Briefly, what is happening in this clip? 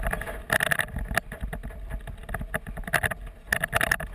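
Pickup truck driving over a rough dirt track, heard through a camera mounted low on its side: tyre and road noise mixed with wind on the microphone and uneven knocks and rattles from bumps. Several louder jolts come at irregular times.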